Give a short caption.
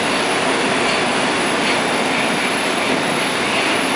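Interior of a Moscow Metro 81-760/761 Oka subway car pulling out and picking up speed.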